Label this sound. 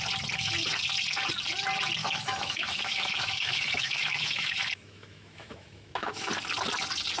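frying food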